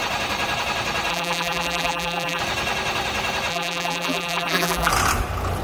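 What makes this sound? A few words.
diesel engine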